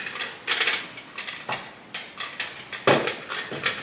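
Things being handled and set down on a kitchen counter: a run of clicks, knocks and rustles, the loudest knock a little after three seconds in.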